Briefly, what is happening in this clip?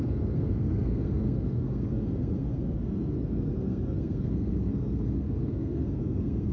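Inside the cabin of a Boeing 737 airliner landing, a steady low rumble of the engines and airflow.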